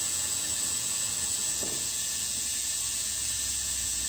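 Compressed air hissing steadily through a venturi-type vacuum coolant refill tool, pulling a vacuum on a car's cooling system before refilling it with coolant.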